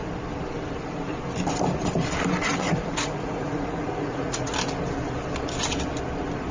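Small packaging items being handled: clicks and rustles of a plastic tool and paper cards against a foam packing tray, in two short clusters about one and a half and four and a half seconds in.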